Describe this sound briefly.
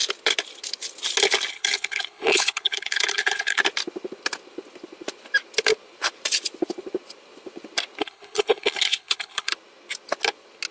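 Clatter and rustling of small items being handled and set down on a tabletop.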